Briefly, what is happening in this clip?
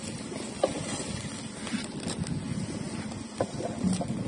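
Wood fire burning in a fire pit under a lidded cast-iron kazan.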